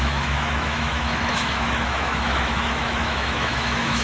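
Snow loader's diesel engine running steadily under load as its gathering arms and conveyor feed snow into a dump truck: a steady low hum with a rush of mechanical noise over it.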